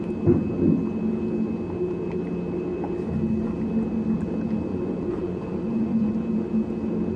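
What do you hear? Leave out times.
Pet rabbit chewing blueberries: faint wet, squishy chewing and small clicks from its mouth and the dish, over a steady low hum.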